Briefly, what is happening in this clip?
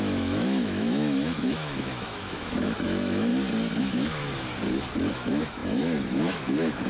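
Dirt bike engine revving up and down over and over under quick changes of throttle as it climbs a rocky trail.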